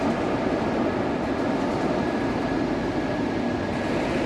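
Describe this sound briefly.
Passenger train running through the station.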